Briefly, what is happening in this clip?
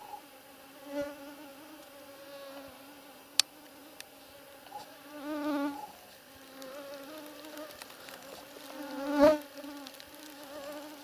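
Mosquitoes whining close to the microphone.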